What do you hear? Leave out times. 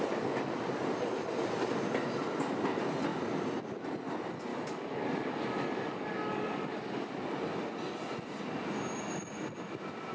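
New York City subway train, an R160 M train, running through the elevated station: steady wheel-on-rail noise with several high, steady wheel squeals.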